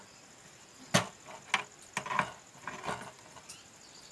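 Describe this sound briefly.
Hands and tools handling parts and the metal case of an open voltage stabilizer.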